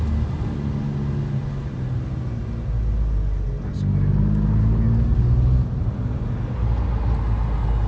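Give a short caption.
Alfa Romeo Giulia Quadrifoglio's 2.9-litre twin-turbo V6 running as the car drives at low speed, heard from inside the cabin.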